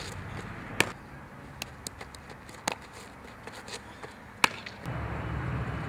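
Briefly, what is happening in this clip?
Sharp pops of a softball coming off a bat and smacking into leather gloves, about a dozen spread irregularly, over a steady low outdoor hum.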